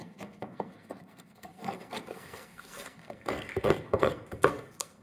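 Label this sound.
chisel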